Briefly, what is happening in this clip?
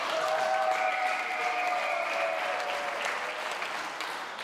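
A crowd of volleyball supporters applauding and cheering.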